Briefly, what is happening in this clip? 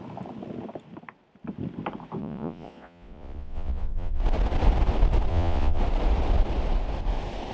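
A loaded sled dragged over snow.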